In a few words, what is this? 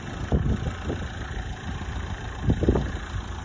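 door latch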